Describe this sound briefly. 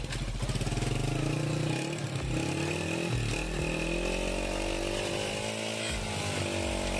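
Honda TMX 125 Alpha's single-cylinder four-stroke engine running, revved up and down several times, its pitch rising and falling.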